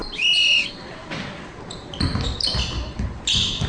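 A basketball dribbled several times on a hardwood court in the second half, with sneakers squeaking on the floor between the bounces. A brief high squeal sounds about half a second in.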